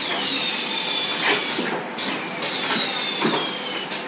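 Automatic shrink-wrapping packing line running. Steady machine noise is broken by a series of short whistles that each fall in pitch, and a couple of sharp knocks.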